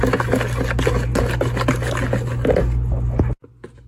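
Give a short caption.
Wire whisk beating a milk-and-cream mixture in a bowl: quick, dense clicking and scraping of the tines against the bowl with liquid sloshing.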